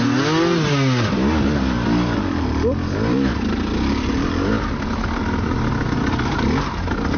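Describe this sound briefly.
Vehicle engine running at varying throttle, its pitch shifting throughout.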